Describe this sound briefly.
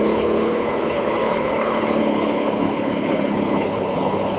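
Yamaha XT1200Z Super Tenere's parallel-twin engine running under way, with its exhaust baffle fitted, heard from inside the rider's helmet over steady wind noise.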